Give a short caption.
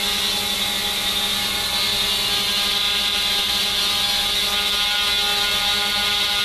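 Steady electric hum of the 3DR Iris+ quadcopter's motors and propellers in flight, several tones held at once.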